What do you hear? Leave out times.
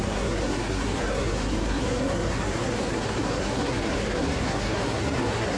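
Steady machine-like hum and hiss, holding one level throughout with a faint steady tone in it.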